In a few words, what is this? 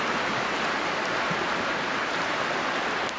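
river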